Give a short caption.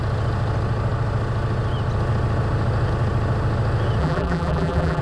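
Steady low hum of an idling engine.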